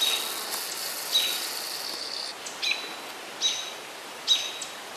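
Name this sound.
robin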